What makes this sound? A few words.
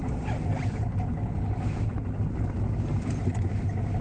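outboard motor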